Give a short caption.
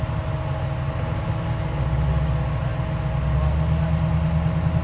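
Jeep Wrangler engine running at low revs as it crawls over rocks, the throttle swelling and easing several times.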